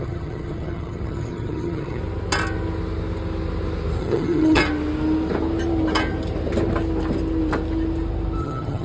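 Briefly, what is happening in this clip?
Compact excavator's diesel engine running under load, with a steady hydraulic whine that wavers as the arm moves and several sharp metal knocks from the arm and bucket.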